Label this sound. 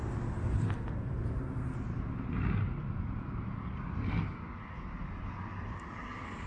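traffic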